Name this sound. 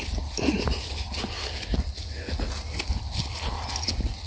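footsteps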